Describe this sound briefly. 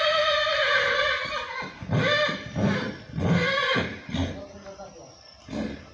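A horse whinnying: a long, wavering, high call.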